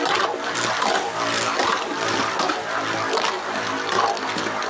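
Two Beyblade tops spinning in a clear plastic stadium, making a steady whirring hum. A brief sharp scrape or tick comes about every three quarters of a second as the travelling bey runs across the plastic.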